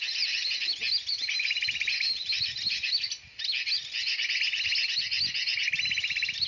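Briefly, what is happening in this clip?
Dense, unbroken high-pitched chirping and twittering of small birds.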